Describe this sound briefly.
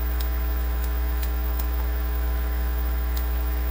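Steady low electrical mains hum with a stack of overtones, faint under the recording, with a few faint scattered clicks.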